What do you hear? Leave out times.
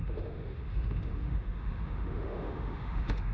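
Wind buffeting the microphone of a camera on a moving bicycle: a steady low rumble.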